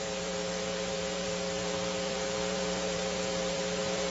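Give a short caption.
Steady electrical hum made of several fixed pitches over faint hiss, slowly growing louder.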